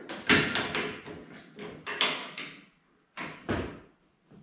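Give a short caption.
UTV windshield panel knocking and thudding against the Kawasaki Mule Pro-FXT's cab frame as it is handled into place: a string of irregular knocks.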